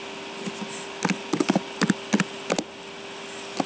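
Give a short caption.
Computer keyboard typing in short bursts of keystrokes, with pauses between them, over a steady faint hum and hiss.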